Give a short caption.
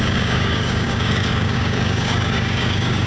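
Diesel freight locomotives led by an EMD SD70M throttling up, a steady low engine drone as the train pulls out of a slow order.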